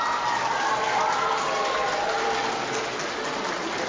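Applause from a crowd of children and adults, many hands clapping steadily, with a few voices faintly over it.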